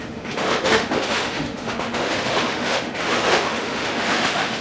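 Paper rustling and crinkling in uneven bursts, as a paper bag or wrapper is handled.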